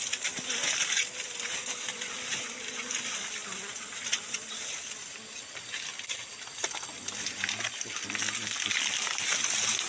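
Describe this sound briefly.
Dry leaves and twigs rustling and crackling as someone moves through forest undergrowth and leaf litter.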